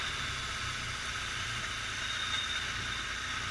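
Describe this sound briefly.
Motorcycle engine running steadily at low speed, a continuous low rumble picked up by a camera mounted on the bike.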